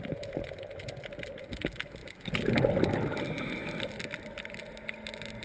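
Muffled underwater sound through a camera housing: a low rush of water and bubble noise that swells about two and a half seconds in, with scattered sharp clicks and a faint steady hum.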